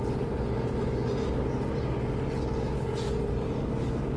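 Steady low rumble and hum of an engine idling, with a brief knock near the end.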